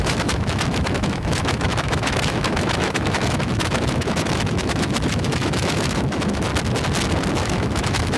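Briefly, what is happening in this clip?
Steady wind noise buffeting the microphone of a motorcycle cruising at about 90 km/h, with the bike's engine running underneath.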